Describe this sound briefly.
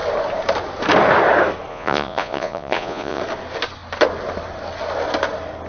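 Skateboard wheels rolling on pavement.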